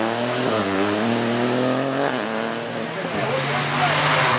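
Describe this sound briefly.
Peugeot 208 Rally4's turbocharged three-cylinder engine, driven hard.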